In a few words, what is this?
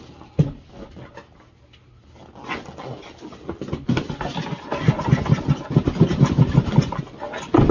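styrofoam packing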